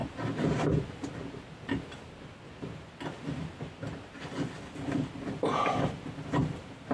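Handling noise of flexible metal-braided hoses being worked through a wooden wall: scattered rubbing, scraping and light knocks against the wood panelling, busiest about half a second in and again around five and a half to six and a half seconds in.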